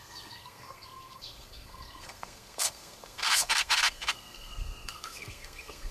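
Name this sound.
cat food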